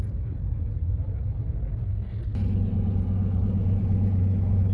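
Car engine idling, a low steady rumble that grows fuller and a little louder about two seconds in.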